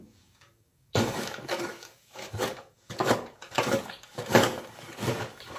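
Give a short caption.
Irregular scrapes and knocks of a metal scoop shovel working in a wooden feed bunk.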